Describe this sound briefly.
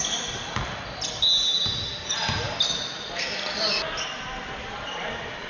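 Indoor soccer play on artificial turf, with players calling out across the pitch.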